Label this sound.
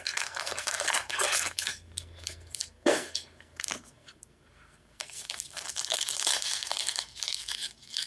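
card pack wrapper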